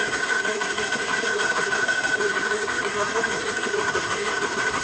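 Motor of a DIY shaking sluice table running steadily, shaking the spring-mounted deck back and forth: a steady hum with a fast, even rattle.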